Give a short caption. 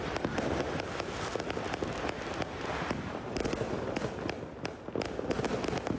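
Fireworks going off nonstop: many aerial shells bursting and crackling at once, a dense, unbroken barrage of bangs and pops.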